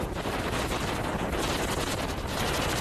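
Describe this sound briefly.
Chakri ground spinner and anar fountain fireworks burning: a dense, rapid crackling hiss of sparks that grows louder.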